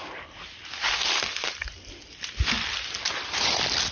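Footsteps crunching through dry leaf litter and brush on a forest floor: a few uneven steps with sharp clicks of snapping twigs.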